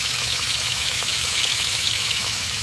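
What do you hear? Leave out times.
Fried tulingan (bullet tuna) pieces and sauce sizzling in a hot wok.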